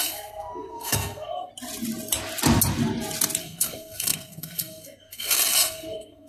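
Leafy rustling close to the microphone as the phone is pushed in among mint plants, with a string of sharp single clicks in between. A faint steady hum runs underneath.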